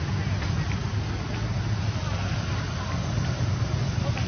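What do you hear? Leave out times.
Road traffic passing, with vehicles swelling and fading several times over a steady low hum.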